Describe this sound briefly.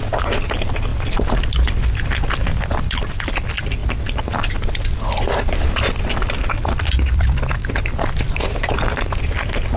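Close-miked hand-eating sounds: fingers squishing and scraping rice and egg curry on a plate, and mouthfuls being chewed, a dense, steady run of small wet clicks.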